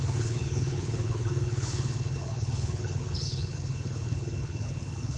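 An engine idling steadily nearby, a continuous low rumble. A few brief, soft hissy sounds come through over it about one and a half seconds in and again a second and a half later.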